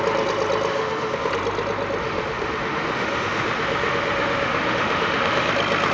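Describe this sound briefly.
Case 2090 tractor's six-cylinder diesel engine running steadily at low speed as the tractor drives across gravel.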